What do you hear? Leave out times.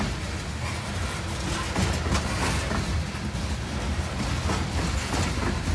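Open-top coal cars of a CSX freight train rolling past: a steady low rumble of steel wheels on rail, with scattered clicks and clunks from the wheels and couplings.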